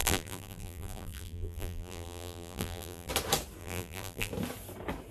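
Opening a cardboard box: slitting and peeling the tape seals, with scattered sharp clicks and short scrapes on the cardboard.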